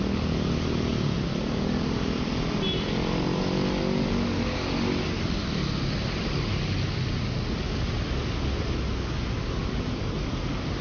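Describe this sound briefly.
Traffic on a wet city street heard from a bicycle: car and motorcycle engines running close by.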